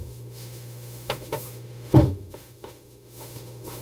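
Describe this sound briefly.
Silicone spatula knocking and scraping against a stainless steel cooking pot of thick hot-process soap batter.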